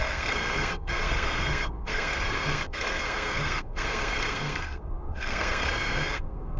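A steady mechanical whirring hum, like small electric motors running, broken by brief gaps about once a second.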